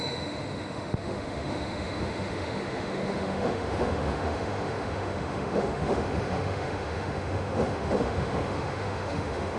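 Trenitalia ETR 170 (Stadler FLIRT) electric multiple unit moving slowly through the station. A steady high whine fades out about three and a half seconds in, then the wheels knock over rail joints in pairs about every two seconds.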